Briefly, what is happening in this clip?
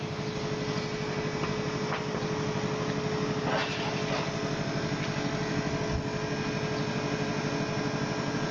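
Steady hum of running electric machinery with scattered clicks and knocks of handling.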